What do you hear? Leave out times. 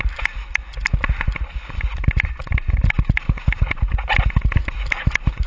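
Downhill mountain bike ridden fast down a rough dirt trail, heard from a helmet-mounted camera: heavy wind rumble on the microphone with a constant rapid clatter and knocking of the bike over bumps and rocks.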